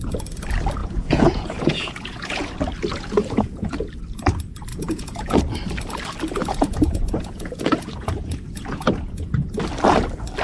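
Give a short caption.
Small waves lapping and slapping irregularly against a jet ski's hull, with wind buffeting the microphone.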